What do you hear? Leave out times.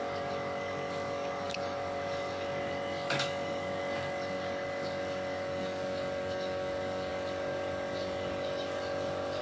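Lighting tower's generator set running steadily with an even hum.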